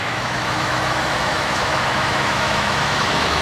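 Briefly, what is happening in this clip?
Scania trucks with open, straight-piped exhausts pulling away and accelerating through the gears, the engine note breaking and climbing again at each shift.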